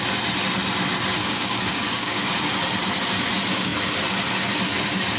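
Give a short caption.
Electric açaí pulping machine running steadily, its small motor spinning the part inside the drum that separates the pulp from the seeds. A constant low hum under an even whirring noise.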